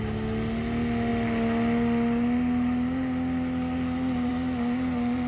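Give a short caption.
Diesel four-wheel-drive pickup truck pulling a sled at full throttle, its engine note held high and steady.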